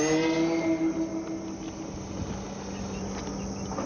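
Twin electric motors and propellers of an RC plane winding up to full throttle, the whine rising in pitch to about a second in and then holding steady. The higher whine fades out about two seconds in while a lower steady hum carries on.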